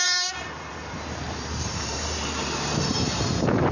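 Electric multiple unit's horn finishing its low note, which cuts off about half a second in. The train's running noise then builds steadily as it approaches and is loudest near the end as it passes close by.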